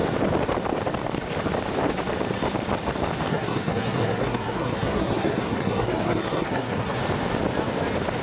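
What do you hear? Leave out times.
CH-47 Chinook helicopters running on the ground: a loud, steady rush of rotor and turbine noise with a thin high whine above it.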